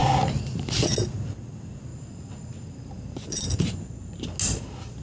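Handling noise of a camera moved over a book: a soft rustle, then four short sharp clicks and scrapes about a second apart.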